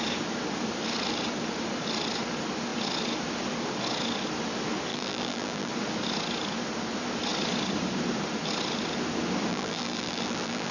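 Domestic cat purring steadily while being massaged, with a faint higher hiss recurring about once a second.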